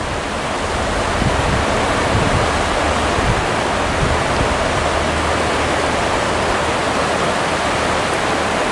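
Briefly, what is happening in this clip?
River rapids rushing over and around boulders: a steady, unbroken wash of whitewater.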